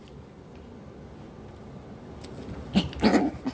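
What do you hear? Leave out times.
Seven-week-old Coton de Tulear puppies play-fighting, giving a few short yips and yaps.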